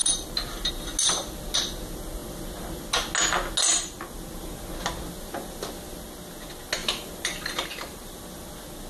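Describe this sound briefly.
Hammers tapping a workpiece down to seat it in a milling-machine vise: scattered single knocks.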